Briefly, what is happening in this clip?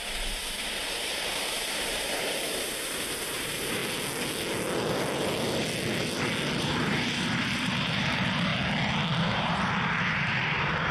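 Jet airplane engine noise: a steady rushing roar with slowly sweeping, phasing bands like an aircraft flying past.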